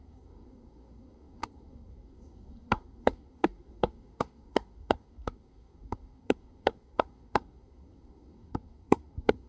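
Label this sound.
wood chopping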